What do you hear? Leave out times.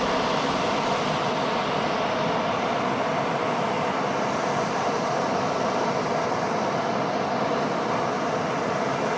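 Bombardier Challenger 604's tail-mounted General Electric CF34-3B turbofan engines idling steadily with the jet parked.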